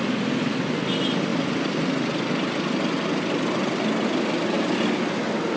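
Steady engine and road noise of a Honda motor scooter riding slowly through city traffic among trucks and motorcycles, with a brief high-pitched chirp about half a second in.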